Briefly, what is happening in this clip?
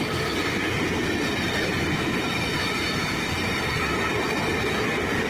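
Intermodal freight train's loaded pocket wagons, carrying containers and semi-trailers, rolling past at speed: a loud, steady rumble and rattle of wheels on the rails that carries on without a break.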